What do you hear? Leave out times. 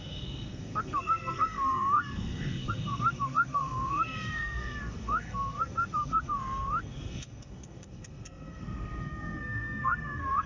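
Tabby kitten meowing over and over.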